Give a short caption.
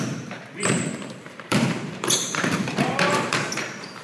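Basketball bouncing on a hardwood gym floor during play, irregular bounces echoing in the large hall.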